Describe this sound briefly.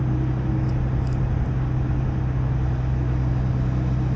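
Crane engine running steadily, a low, even drone, as the boom holds a marine engine over the boat.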